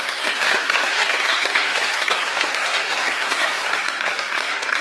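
Audience applauding: many hands clapping at once, a dense, steady patter that holds at an even level.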